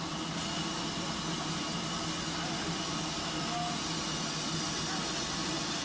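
Steady hiss of steam from the standing saddle tank steam locomotive 'Sir Berkeley', with a faint low hum underneath and no exhaust beats.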